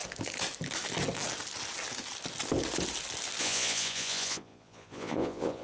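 Clear plastic shrink wrap crinkling and tearing as it is peeled off a cardboard product box. The crackling stops about four and a half seconds in and is followed by a light knock as the box is handled.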